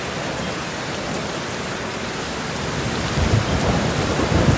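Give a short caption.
Stormy wind buffeting the microphone.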